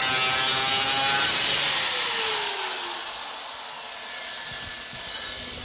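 Angle grinder grinding down a weld on the steel rear fender, its pitch sagging as it bites into the metal. It eases off around two and a half seconds in, picks up again, and cuts off just before the end.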